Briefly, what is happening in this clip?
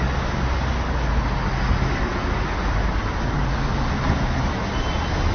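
City street traffic: buses, a truck and cars running along a wide avenue, a steady rumble of engines and tyres with a low engine hum.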